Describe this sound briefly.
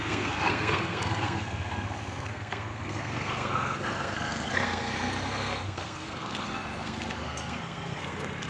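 Street ambience of motor traffic running steadily at a distance.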